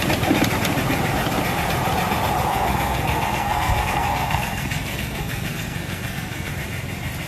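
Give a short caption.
A ride-on 1-inch-scale live-steam locomotive and its cars running on 4.75-inch gauge track.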